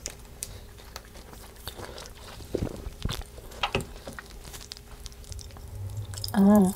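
Cola-flavoured popping candy (Pachi Pachi Panic, a Pop Rocks–style candy) crackling in a mouth: many small, irregular pops and clicks, with some chewing.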